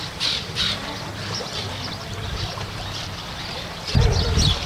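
Small birds chirping in short, high notes over a steady low rumble, with a loud low thump about four seconds in.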